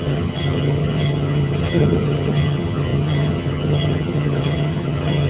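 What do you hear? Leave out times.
Steady low electrical hum of operating-theatre equipment.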